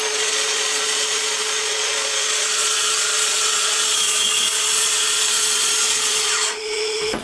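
Bosch track saw running along its guide rail, cutting through 18 mm white laminated furniture board: a steady whine with the hiss of the blade in the board, stopping near the end.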